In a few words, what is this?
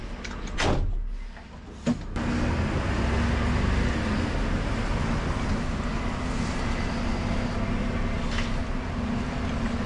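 garbage truck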